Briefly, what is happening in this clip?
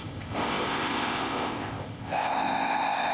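A woman breathing slowly and deeply, close to the microphone: a long breath in and a long breath out.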